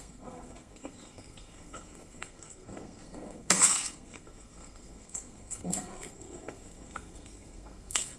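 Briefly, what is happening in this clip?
Close-miked eating sounds: chewing and mouth noises of someone eating chole bhature.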